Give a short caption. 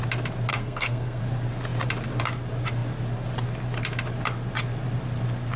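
Scattered light clicks and taps of utensils and equipment at a waffle-making counter, a few of them sharper knocks, over a steady low machine hum.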